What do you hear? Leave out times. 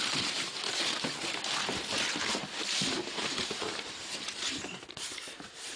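Cardboard box being pulled open and handled: flaps scraping and rubbing against each other, with many short knocks and rustles throughout.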